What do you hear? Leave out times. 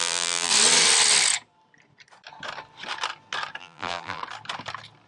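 Cordless electric ratchet running.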